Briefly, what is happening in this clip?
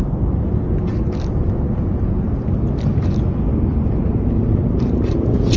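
Steady low wind rumble on the microphone, with a few faint ticks from a spinning reel as line is wound in against a hooked fish.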